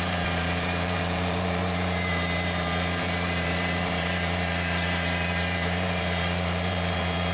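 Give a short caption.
Kubota BX subcompact tractor's three-cylinder diesel engine running steadily while the loader bucket pushes snow, its pitch shifting slightly a few times.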